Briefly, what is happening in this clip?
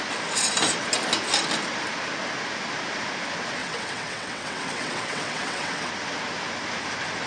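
Steady rushing workshop noise with light metal clinks and taps of small tools being handled on a steel workbench.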